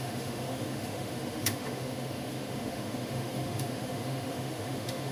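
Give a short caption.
A metal spatula clicks several times against an enamel pan while food is stirred in it.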